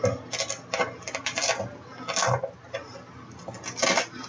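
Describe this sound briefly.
Short light clicks and scrapes of a halved serrano pepper being handled and worked apart on a cutting board.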